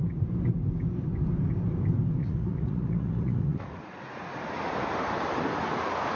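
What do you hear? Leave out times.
A steady low rumble with a faint, regular ticking.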